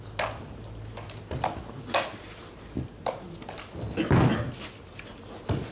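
Juggling clubs being caught and knocking against the hands and each other in irregular smacks, with one louder deep thump about four seconds in.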